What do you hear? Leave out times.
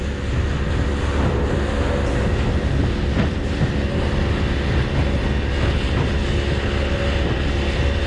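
Fishing boat's engine running steadily at cruising speed, with water rushing past the hull and faint knocks now and then.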